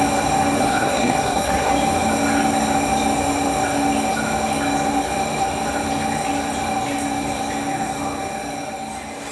Inside the men's restroom at Haslet Station - the sound of water at the urinals
soundmap international:
social ambiences, topographic field recordings